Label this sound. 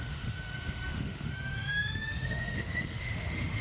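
jet engine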